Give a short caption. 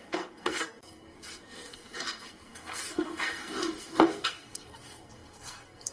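Hands pressing and smoothing wet white grout around a toilet's base on a tiled floor, with scattered small knocks, scrapes and rubbing.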